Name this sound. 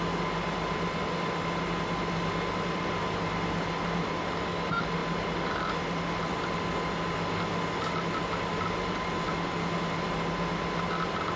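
electrical hum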